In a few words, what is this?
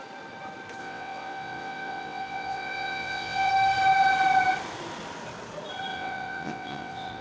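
vehicle horn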